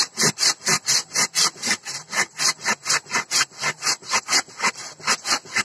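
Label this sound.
pruning saw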